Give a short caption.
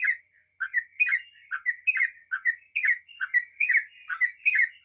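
Yellow-vented bulbul singing a long, near-continuous run of quick chirping notes.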